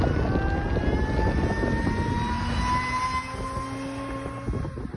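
Supercharged Infiniti G35 sedan's VQ35 V6 accelerating hard, its pitch rising steadily for about four and a half seconds before breaking off near the end.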